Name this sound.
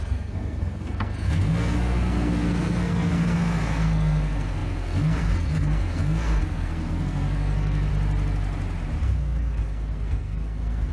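boat engine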